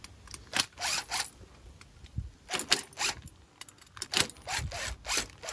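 Hitachi cordless driver with a T30 Torx bit running in short bursts as it backs small screws out of an aluminium camber plate, so the centre pillow-ball insert can be removed. There is some rustling from the plastic bag around the plate.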